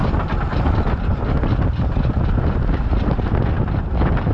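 15-inch narrow gauge 2-8-2 steam locomotive running along the line, with steady wind buffeting the microphone.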